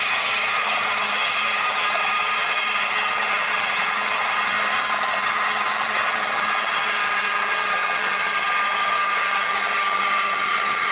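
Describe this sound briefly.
Composite FX Mosquito ultralight helicopter running: its two-stroke engine and rotor make a loud, steady pitched buzz.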